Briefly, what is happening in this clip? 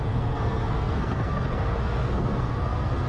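Steady low rumble of wind and road noise from riding along a busy town road in traffic.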